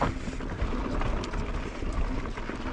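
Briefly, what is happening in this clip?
Mountain bike rolling down a dry dirt singletrack: a steady rumble of tyres on dirt and air rushing past, with scattered short clicks and knocks from the bike and small stones.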